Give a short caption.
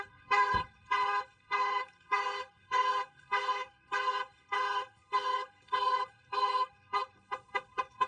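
Avital 3100 car alarm siren on a Chevrolet Silverado 2500 HD, set off by opening the armed truck's door with the key. It cycles its tones: rapid pulsing.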